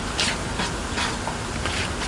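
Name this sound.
stir stick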